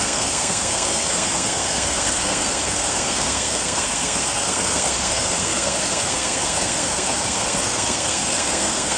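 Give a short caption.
Small waterfall pouring in thin streams down a rock face into a shallow pool: a steady rush of falling, splashing water.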